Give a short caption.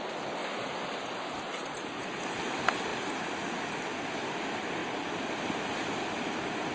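Steady rushing noise of small waves breaking and washing on a sandy shore.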